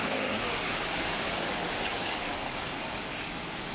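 Steady rushing background noise with no distinct events, easing slightly toward the end: the noisy background of a workplace.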